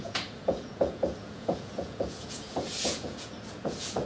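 Marker pen drawing on a whiteboard: a run of short squeaks and taps, about three a second, as small strokes are drawn one after another.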